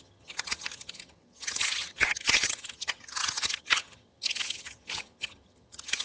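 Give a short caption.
A dried clay macaron with a painted shell being squeezed and crushed by hand.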